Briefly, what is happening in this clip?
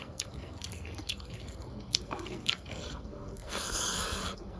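A person chewing and biting food close to the microphone: crunching bites of raw radish and mouthfuls of rice and vegetables eaten by hand, with many short mouth clicks.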